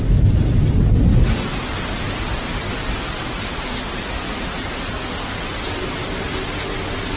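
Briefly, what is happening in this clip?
Abstract soundscape of dense hiss over a heavy low rumble, like rain and rolling thunder. It fades in.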